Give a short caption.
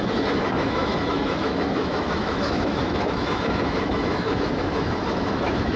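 Train running along the track, its wheels clattering over the rails.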